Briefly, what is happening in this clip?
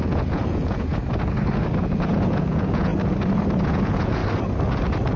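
Heavy wind buffeting on the microphone of a moving motorcycle, with the Honda Africa Twin CRF1000L's parallel-twin engine running underneath as the bike picks up speed.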